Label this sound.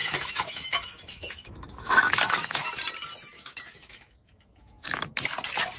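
glass bottle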